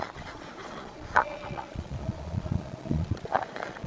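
Muffled hoofbeats of a pony moving on the sand surface of an indoor riding arena, a run of dull thuds, with a sharp click about one and a half seconds in.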